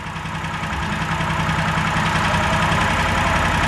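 Fuel-injected 420cc single-cylinder small engine idling steadily and evenly, shortly after starting, fading in over the first second.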